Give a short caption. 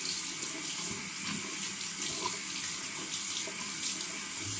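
Water running from a bathroom tap into a sink as a face is rinsed, with small irregular splashes.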